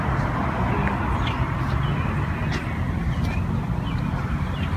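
Outdoor street ambience: a steady low rumble of traffic and air, with faint short bird chirps every so often.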